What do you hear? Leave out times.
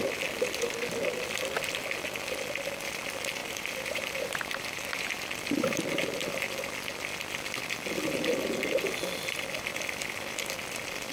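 Underwater sound.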